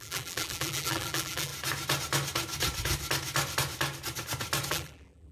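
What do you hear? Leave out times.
Carrot being grated on a stainless-steel box grater.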